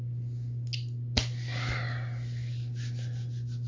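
A steady low hum, with a small click about a second in, a sharper click a moment later followed by a soft hiss-like rush, and a few faint ticks near the end.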